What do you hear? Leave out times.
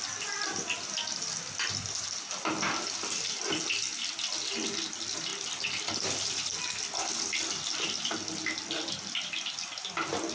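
Hot oil sizzling steadily in a frying pan around fried potato chunks, with a metal spoon scraping and knocking against the pan as the pieces are lifted out.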